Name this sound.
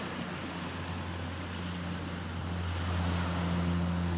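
engine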